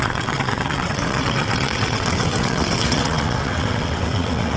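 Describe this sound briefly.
A car engine running steadily with a dense low rumble.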